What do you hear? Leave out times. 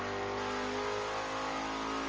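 R.M. Competition 450ci big-block Ford V8 (385-series, carbureted) running on an engine dynamometer: a steady, even engine note that grows slowly louder.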